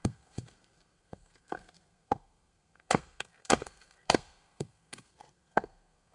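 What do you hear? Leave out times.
Hatchet blows splitting thin pieces off a block of wood on a chopping stump.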